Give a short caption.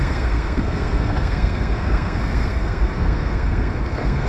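Wind buffeting the microphone outdoors: a steady low rumbling hiss.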